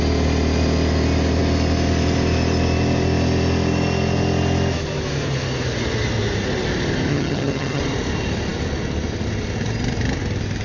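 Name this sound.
quad bike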